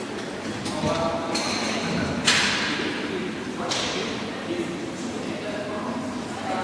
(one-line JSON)
{"title": "Voyer Erdgeschoss, NAWI Salzburg, Austria - Voyer Erdgeschoss", "date": "2012-11-13 10:42:00", "latitude": "47.79", "longitude": "13.06", "altitude": "425", "timezone": "Europe/Vienna"}